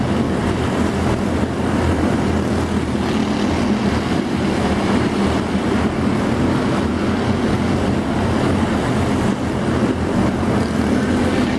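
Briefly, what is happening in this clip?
Engines of several small stock cars racing together around a tight indoor oval, a loud, steady drone throughout.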